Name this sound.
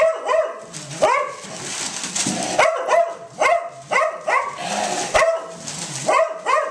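puppy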